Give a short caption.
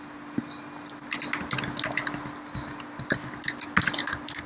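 Computer keyboard typing. A few scattered keystrokes come first.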